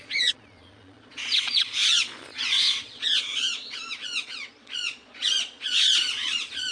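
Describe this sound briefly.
Indian ringneck parakeet calling in its natural voice.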